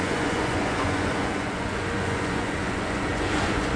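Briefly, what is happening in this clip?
Motorised charcoal rotisserie turning racks of chicken: a steady mechanical hum with light clicking from the rotating racks.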